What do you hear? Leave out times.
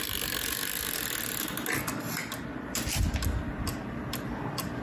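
Chain of a German mechanical cuckoo clock being pulled over its sprocket wheel to wind up a pinecone-shaped weight, rattling and ratcheting in two long pulls.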